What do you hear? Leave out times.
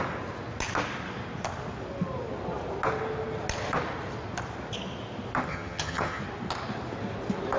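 Table tennis rally.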